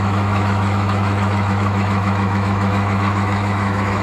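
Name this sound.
lathe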